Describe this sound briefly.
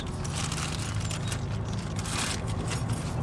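Metal brake parts being handled and worked at a car's rear wheel: irregular scraping and rattling.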